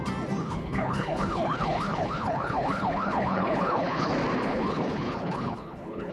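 Police car siren wailing rapidly up and down, about three sweeps a second. It starts about half a second in and fades out near the end, over a car engine.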